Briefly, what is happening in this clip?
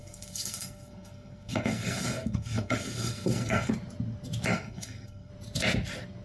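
Kitchen knife slicing cucumber on a wooden cutting board.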